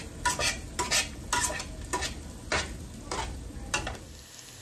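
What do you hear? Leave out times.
Onions, carrots and herbs frying in olive oil in a pan, sizzling steadily.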